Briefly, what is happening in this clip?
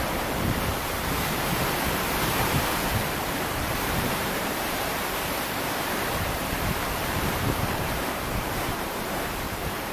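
Sea waves washing onto the shore.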